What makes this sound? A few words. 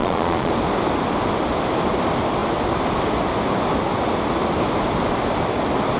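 waterfall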